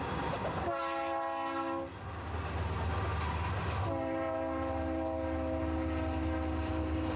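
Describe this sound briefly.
Union Pacific diesel freight locomotives passing with their air horn sounding.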